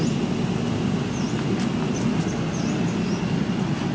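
Outdoor ambience: a steady low rumble, with short, high chirps about four times.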